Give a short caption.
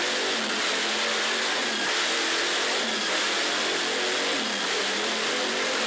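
Holden V8 engine in a ride-on mower revving hard, the revs swinging up and down over and over while its rear tyres spin in a smoky burnout.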